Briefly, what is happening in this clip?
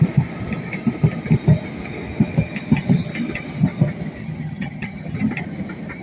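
London Underground S Stock train's wheels clattering over rail joints and points.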